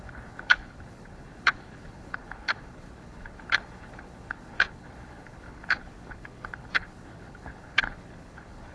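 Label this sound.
ski poles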